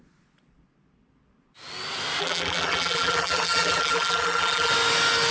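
Compact trim router starting up about two seconds in, rising quickly to a steady high whine as it works the surface of an alder root slab.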